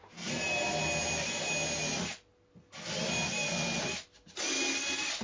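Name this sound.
power drill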